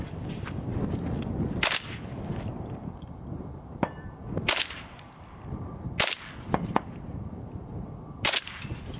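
Five single gunshots, one right at the start and then four more spaced about one and a half to three seconds apart, fired at targets one at a time.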